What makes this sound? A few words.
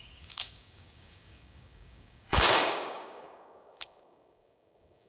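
revolver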